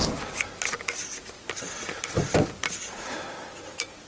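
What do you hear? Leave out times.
Gear being handled around a pickup truck: scattered clicks, knocks and rattles.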